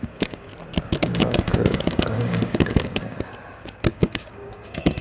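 Typing on a computer keyboard: a quick, irregular run of key clicks, with the sharpest strokes a little under three seconds in and about four seconds in.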